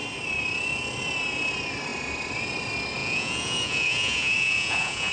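Toy RC helicopter's small electric rotor motor running with a high whine, its pitch wavering up and down as the throttle changes, over a steady whir of the rotor blades.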